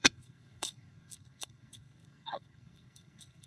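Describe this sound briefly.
Grey francolin pecking and scratching in sand: a scatter of faint clicks and crunches with a few short, faint squeaky notes.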